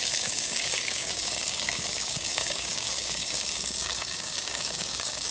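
Chicken wings sizzling in a pot over a wood-burning camp stove: a steady frying hiss with scattered small crackles.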